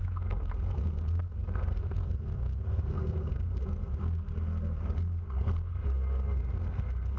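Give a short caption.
Quad bike (ATV) engine running under way, its note rising and falling with the throttle over a heavy low rumble, with a few short knocks along the way.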